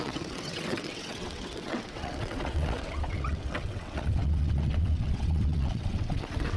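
Hard plastic wheels of kids' big-wheel-style tricycles rumbling and grinding over asphalt, with scattered clicks and knocks. The rumble grows louder about four and a half seconds in as a trike passes close.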